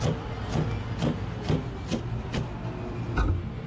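Kitchen knife chopping onion on a cutting board in even strokes, about two a second, ending with a heavier knock about three and a half seconds in.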